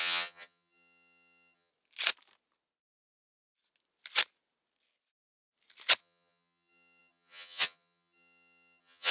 Sound effects > Objects / House appliances
Tearing up the paper 2
The sound of paper tearing. Recorded using Tascam Portacapture X8. Please write in the comments where you plan to use this sound. I think this sample deserves five stars in the rating ;-)